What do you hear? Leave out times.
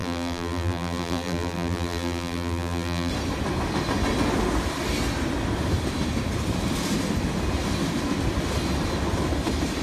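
Cars of a Union Pacific coal train rolling past close by: a steady rumble, with the wheels clicking over the rail joints.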